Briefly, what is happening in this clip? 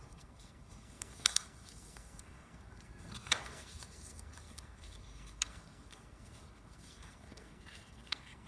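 Origami paper being folded and creased by hand: soft rustling and rubbing with scattered crisp crackles of the paper.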